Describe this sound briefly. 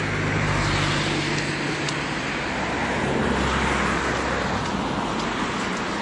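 Steady road traffic noise, a continuous rush with a low engine hum from passing vehicles.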